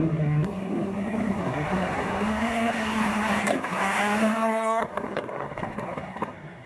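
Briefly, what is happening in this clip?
Turbocharged four-cylinder World Rally Car engines passing one after another at speed.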